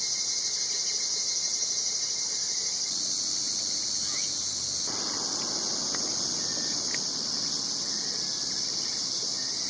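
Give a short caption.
Cicadas singing.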